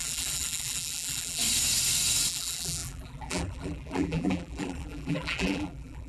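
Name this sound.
pouring water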